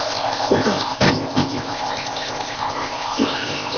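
Water from a Turtle Clean 511 canister filter's spray bar splashing steadily into the tank water, with a single sharp knock about a second in.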